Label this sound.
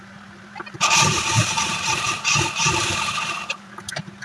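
sewing machine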